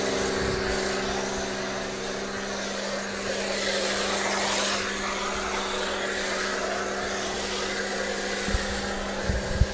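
Electric pressure washer running with a steady hum while its foam cannon sprays soap foam onto a car with an even hiss. A few low thumps come near the end, and the sound cuts off abruptly just before the end.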